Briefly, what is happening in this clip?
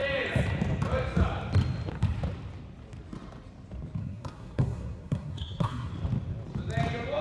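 Volleyballs struck by hand and bouncing on a sports hall floor, a string of short sharp hits through the whole stretch, with young players calling out and chattering. It all echoes in a large hall.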